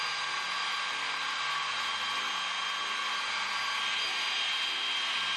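An old 400-watt handheld hair dryer running steadily at full speed: a rush of blown air with a steady high motor whine. Even at full speed its airflow is very slow.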